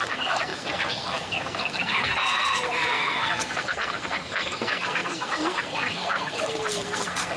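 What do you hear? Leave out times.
Hens clucking repeatedly in short, overlapping calls, with ducks quacking among them.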